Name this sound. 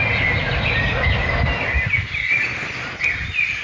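birds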